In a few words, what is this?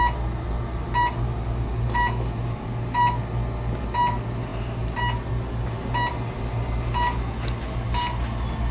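therapy laser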